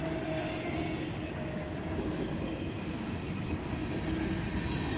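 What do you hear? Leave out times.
Freight cars rolling steadily past with a continuous rumble and a steady, wavering squeal from the wheels on the rails.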